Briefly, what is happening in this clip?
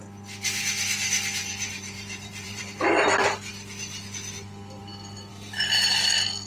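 A wire-mesh skimmer scrapes and sifts through the salt in a metal kadai, lifting out dry-roasted black chickpeas.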